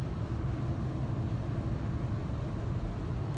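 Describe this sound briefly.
Steady low rumble of road and engine noise inside a car's cabin while cruising at highway speed, about 65 mph.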